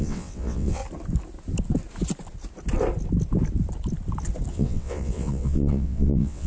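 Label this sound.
butter handling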